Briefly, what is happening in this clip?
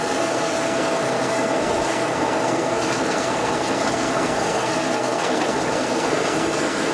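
Tractor engine running steadily under load with the mower working, heard from inside the cab: a constant loud mechanical din with a steady whine and rattling.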